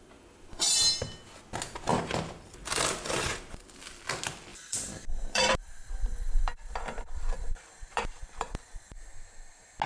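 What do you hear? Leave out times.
Chef's knife chopping fresh parsley on a bamboo cutting board: runs of quick, sharp taps with knocks and scrapes between them.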